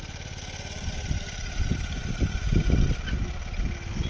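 A motor vehicle engine running steadily, with irregular low rumbles and thumps over it from about a second in.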